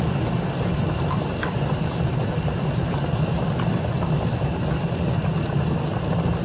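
Creamy Alfredo sauce of half-and-half and whole milk simmering in a pan on the stove: a steady bubbling with a few faint pops, over a low steady hum.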